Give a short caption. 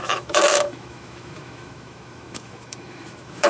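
Freshly printed PLA keyrings being prised off a Prusa i3 MK3S steel print sheet by hand, with hard plastic clicking and scraping against the metal sheet. The clicks come in short clusters.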